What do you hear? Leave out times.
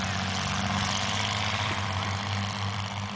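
Engines of several old cars and trucks racing on a dirt track.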